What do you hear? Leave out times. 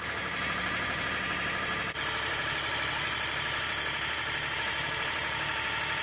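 Skid-steer loader's engine running loud and steady under load as the loader lifts and tips its bucket of dirt, its pitch shifting slightly now and then.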